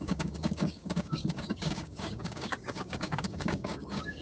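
Irregular light clicks and knocks of hands and tools working the water pump's steel casing on a bench, with one sharper knock just under a second in.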